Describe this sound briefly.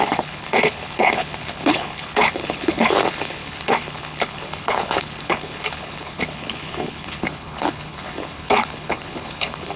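A long metal ladle stirring and scraping through chopped onion and whole spices frying in oil in a large aluminium pot, with a faint sizzle underneath.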